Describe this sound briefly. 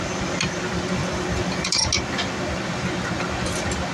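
Screwdriver turning screws out of a car amplifier's heatsink: scattered light metallic clicks and ticks at irregular intervals, over a faint steady hum.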